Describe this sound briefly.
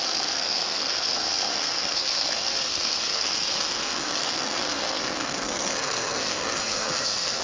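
Motorcycle engine running hard at track speed with wind rushing over the bike-mounted camera's microphone.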